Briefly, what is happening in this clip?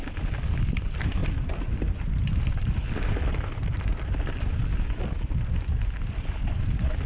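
Mountain bike riding fast down a dirt trail, heard from a camera on the rider's own bike: wind buffeting the microphone over a steady tyre rumble, with many short clicks and knocks as the bike rattles over bumps.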